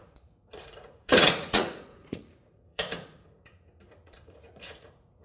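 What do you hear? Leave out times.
Socket ratchet wrench clicking as bolts on a lawn tractor's mower-deck belt guard are undone.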